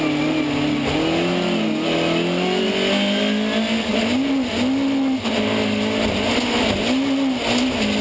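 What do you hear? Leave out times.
Rallycross race car's engine heard from inside the stripped cabin, running hard under load, its pitch climbing and dropping back again and again through gear changes.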